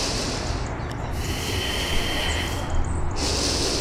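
A woman breathing slowly and audibly: three long, hissing breaths, each about a second long, with short pauses between them.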